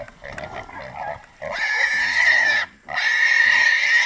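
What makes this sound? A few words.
pig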